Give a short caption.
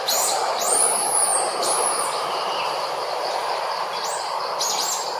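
Forest ambience: many short, high-pitched bird chirps come and go over a steady high insect whine and a soft background hiss.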